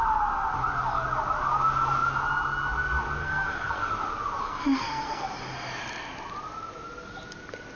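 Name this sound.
siren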